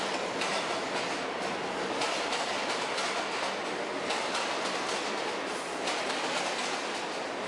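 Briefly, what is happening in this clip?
Kawasaki R62 subway train pulling out of the station and picking up speed past the platform: a loud, steady rush of steel wheels on rail, broken by irregular clacks as the wheels cross rail joints.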